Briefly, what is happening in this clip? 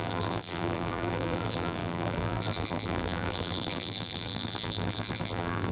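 High chirps and clicks of small animal calls.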